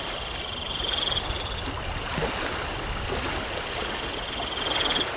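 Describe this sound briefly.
Steady rush of a running stream.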